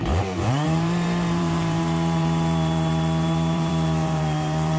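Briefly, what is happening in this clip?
Stihl MS660 two-stroke chainsaw fitted with a ripping chain, cutting lengthwise along a larch log at full throttle.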